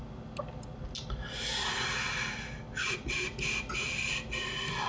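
A man breathing close to the microphone: a long breath about one and a half seconds in, then four or five short, quick breaths.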